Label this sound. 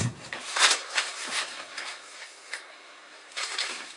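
paper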